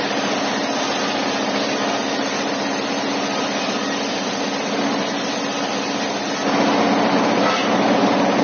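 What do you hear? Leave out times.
Engine-driven sawmill circular saw with a 60-inch blade running steadily, ripping a timber plank.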